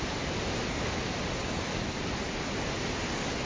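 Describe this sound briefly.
Steady rush of whitewater from a waterfall and river rapids in full flow.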